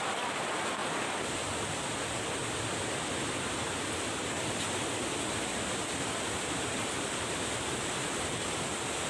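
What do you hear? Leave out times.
Swift, shallow river water rushing over rocks, a steady rush of water noise.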